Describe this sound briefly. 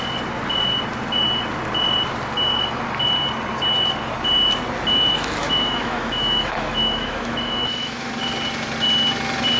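Iveco Crossway LE city bus backing up.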